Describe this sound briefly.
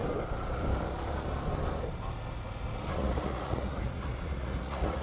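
Motorcycle being ridden over a rough, muddy dirt track: the engine runs steadily under a heavy low rumble of wind on the microphone.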